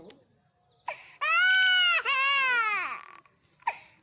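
A shrill, high-pitched crying wail: two long drawn-out cries, each rising and then falling in pitch, starting about one and a half seconds in.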